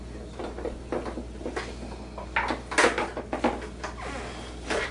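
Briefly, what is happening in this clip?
Irregular clicks and knocks of babies' toys on plastic high-chair trays: wooden puzzle pieces being tapped and set down, and the plastic buttons of a pop-up toy being pressed.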